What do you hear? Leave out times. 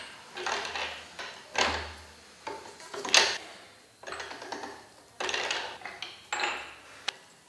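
Hand-cranked jewellery rolling mill flattening a small metal bar between its steel rollers.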